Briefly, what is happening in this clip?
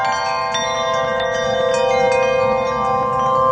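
Chime tones struck one after another and left ringing, overlapping into a shimmering chord that swells in level, over a faint low rumble.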